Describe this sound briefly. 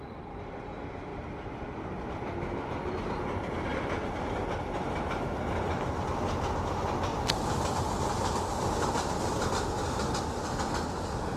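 Elevated metro train passing alongside.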